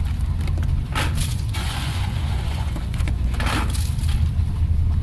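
Ice cubes being scooped from a plastic tub with a cup and dumped into a plastic five-gallon bucket, rattling and crunching in a few short bursts, over a steady low rumble.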